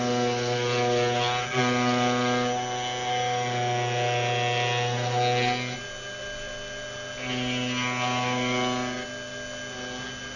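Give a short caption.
Small bench milling machine's motor running steadily, its rotating cutter grinding away the hard epoxy potting on a USB security token.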